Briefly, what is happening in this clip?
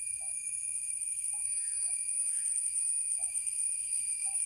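Steady chorus of insects, several continuous high-pitched drones at different pitches, with short chirps repeating throughout.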